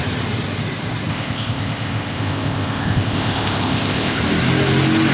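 Steady background noise of passing vehicles, with a low engine-like hum growing louder over the last second or so.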